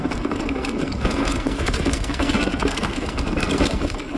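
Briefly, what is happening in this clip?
Mountain bike rolling over a rough dirt trail: tyres crunching on dirt and roots while the bike rattles, a dense, irregular clatter of small knocks over a steady rumble.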